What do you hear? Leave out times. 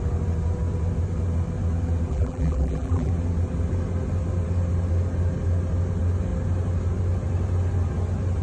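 Bus engine and drivetrain running under way, heard from inside the passenger saloon: a steady low drone with a whine that climbs slowly in pitch as the bus picks up speed.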